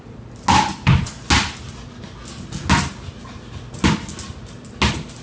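Ball bouncing and knocking on a hard floor as a puppy plays with it: about six sharp hits at irregular intervals, the loudest about a second in.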